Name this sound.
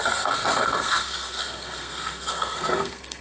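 trowel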